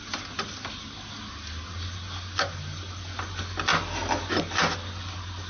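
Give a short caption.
Scattered sharp clicks and taps, about eight of them, as a pointed metal tool pushes a small two-pin S/PDIF cable plug onto motherboard header pins, over a faint steady low hum.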